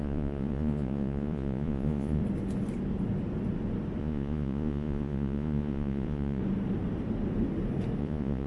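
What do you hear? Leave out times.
Steady low rumble and rush of a Boeing 787-9's cabin in cruise flight, with a faint steady hum underneath.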